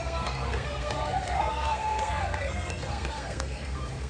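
Crowd voices calling out and whooping, overlapping, with one long held call in the middle, over a steady low rumble.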